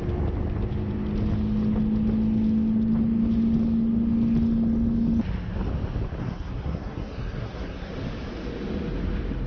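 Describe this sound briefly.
A fishing boat's outboard motor running under way, its tone rising slightly.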